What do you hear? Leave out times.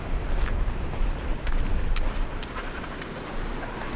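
Wind buffeting the microphone: a loud, gusting low rumble that swells and dips.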